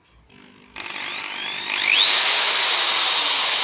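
Makita MT M8101B 710 W corded hammer drill switched on and running free with no bit and no load: the motor spins up with a rising whine about a second in, then runs steadily at full speed.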